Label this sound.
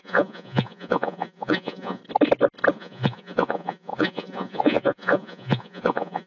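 filtered recording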